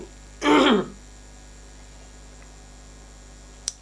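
A man clearing his throat once, about half a second in, over a steady low electrical mains hum on the microphone line; a single sharp click near the end.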